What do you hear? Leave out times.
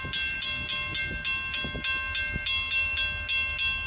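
Railroad crossing warning bell ringing rapidly and steadily, sounding because the signals have been activated for an approaching train. A low rumble runs underneath, with a couple of dull thuds.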